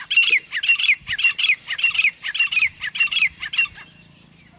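Grey francolin calling: a loud series of repeated phrases, each with a falling note, about two a second. The series stops about three and a half seconds in.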